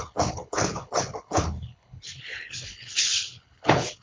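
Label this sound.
scissors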